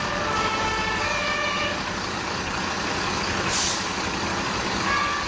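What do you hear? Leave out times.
German fire-engine two-tone horns (Martinshorn) sounding in short bursts of alternating high and low notes over steady truck engine noise.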